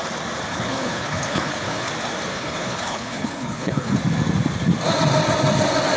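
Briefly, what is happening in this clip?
Open-air ambience with indistinct background voices and some wind on the microphone.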